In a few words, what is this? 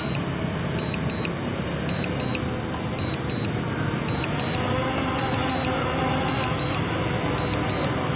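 drone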